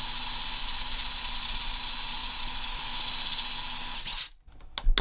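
Electric drill running steadily with a steady whine as it drills out the damaged screw of a plastic car key fob. The drill stops about four and a half seconds in, and a few sharp clicks follow just before the end.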